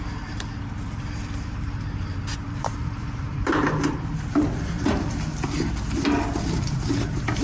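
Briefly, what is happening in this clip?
Screws being backed out and the sheet-metal service panel of an outdoor AC condenser unit being worked loose and lifted off: scattered clicks, scrapes and metal knocks.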